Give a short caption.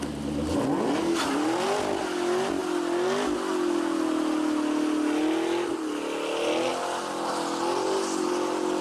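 A muscle car's V8 revving hard during a burnout, over the hiss of spinning tyres.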